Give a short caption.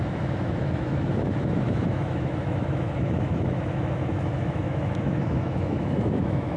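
Diesel locomotive engine idling steadily at a standstill, a low even hum.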